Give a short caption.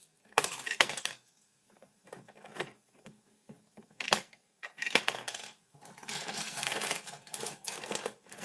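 Coins being fed quickly into a homemade Lego coin pusher, clinking and clattering as they drop onto the pile of other coins and plastic bricks.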